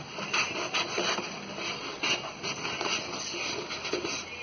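Scissors cutting through a sheet of EVA craft foam: faint, irregular snips and rustling as the foam is handled.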